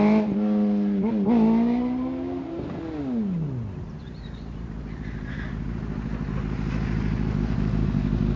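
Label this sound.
motorcycle engine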